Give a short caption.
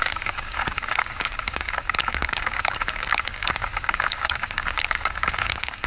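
Heavy rain striking the motorcycle-mounted camera at close range: a dense, irregular crackling patter of drops over a low rumble.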